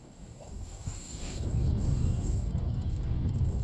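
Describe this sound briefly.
Wind buffeting the microphone over the sound of the sea around a small boat.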